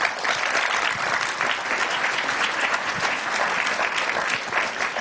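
Audience applauding: many hands clapping in a steady dense patter that begins at once and tapers off near the end.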